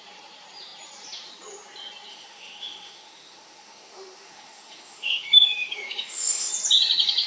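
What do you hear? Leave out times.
Songbirds singing, with high chirping, trilled phrases.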